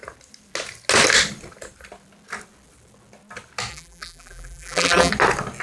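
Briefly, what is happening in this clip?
Scissors cutting and tearing a cardboard box insert, in irregular crunches and snips with pauses between.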